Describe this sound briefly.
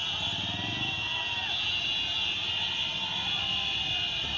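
Crowded street traffic: motorcycle and car engines running among a dense crowd, with a steady high-pitched din of many horns and scattered voices.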